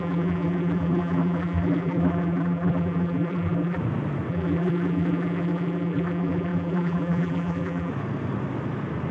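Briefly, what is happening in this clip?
Steady loud rush of wind and road noise while riding a motorcycle in traffic, the wind buffeting the microphone.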